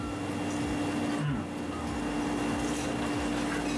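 Steady low mechanical hum of room noise, with a short closed-mouth "mm" from a man chewing, about one and a half seconds in.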